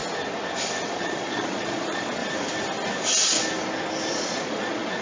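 GBRf Class 66 diesel locomotive, its two-stroke V12 engine running in a steady rumble with a faint steady tone. A short hiss about half a second in, and a much louder burst of hiss about three seconds in that lasts under half a second.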